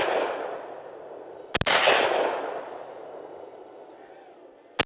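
Two shots from a Benelli M2 semi-automatic shotgun, about three seconds apart, fired at a drone. Each is followed by a long echo that dies away over a second or two, and the echo of a shot fired just before is still fading at the start.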